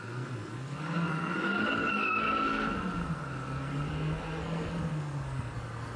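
Renault Super 5 GT Turbo's turbocharged four-cylinder engine accelerating hard in a standing-start launch, its note rising with a high tyre squeal, loudest about two seconds in, then dropping in pitch and fading as the car draws away.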